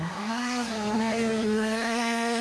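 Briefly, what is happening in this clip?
Rally cars at full throttle on gravel stages, in three clips cut together, their engine notes climbing and dropping through the gears.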